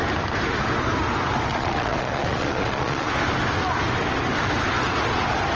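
Steady wind noise buffeting the microphone outdoors, with faint distant voices now and then.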